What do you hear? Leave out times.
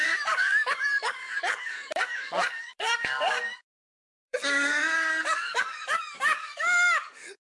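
Laughter in three stretches, each cut off suddenly into dead silence.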